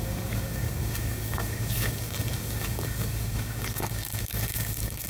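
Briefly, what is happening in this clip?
Plastic packaging crinkling and rustling as hands rummage through wrapped boxes.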